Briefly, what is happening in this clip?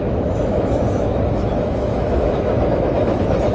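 Running noise heard from inside a moving CTA Orange Line rapid-transit railcar.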